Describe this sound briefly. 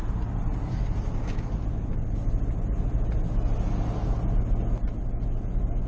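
Steady wind and road rumble on a microphone mounted outside a moving truck's windshield.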